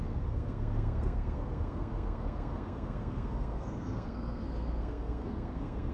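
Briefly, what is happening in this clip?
Outdoor town-centre ambience.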